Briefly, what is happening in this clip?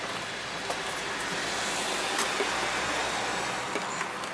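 A few short plastic clicks and knocks as a new brake booster vacuum hose connector is pushed and wiggled into its seat in the booster, over a steady background hum.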